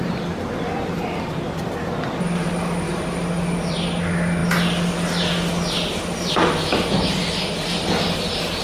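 Scrub pad rubbed back and forth over a wet stone countertop spread with baking soda, in quick repeated strokes from about three and a half seconds in, over a steady low hum. One sharp knock comes near the middle.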